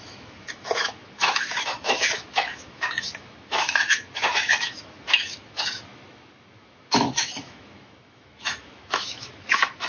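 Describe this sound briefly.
A stainless-steel mixer-grinder jar knocking and scraping against a glass bowl as thick ground jackfruit paste is scraped out of it by hand. It comes as irregular runs of short clatters and scrapes.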